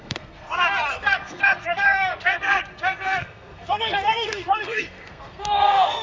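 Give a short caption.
Football players shouting and calling to one another on the field during open play, several loud calls in a row.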